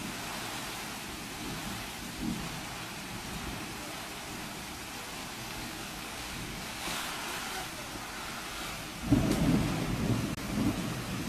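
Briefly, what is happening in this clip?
Heavy rain pouring steadily in a storm.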